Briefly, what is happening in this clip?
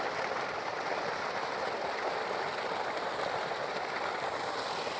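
Water from an irrigation pump's outlet pipe gushing into a concrete tank and spilling over its lip: a loud, even rush.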